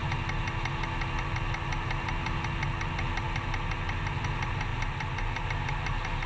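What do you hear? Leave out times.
Gyroplane engine and propeller running steadily, heard loud and close.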